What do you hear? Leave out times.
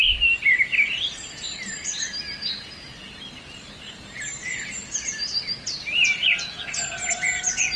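Several birds singing and chirping, with high twittering calls throughout.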